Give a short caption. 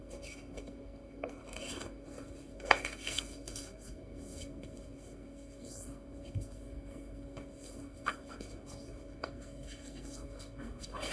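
A sheet of origami paper being folded and creased by hand.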